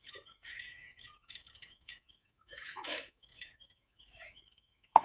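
Stainless steel bowls and utensils clinking and scraping lightly as food is handled, a run of irregular small clinks, with one sharper knock near the end.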